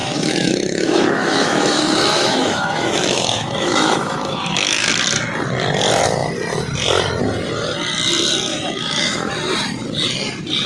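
Dirt-bike engines revving hard as the bikes churn through deep mud.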